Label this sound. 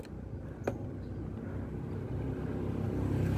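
motor vehicle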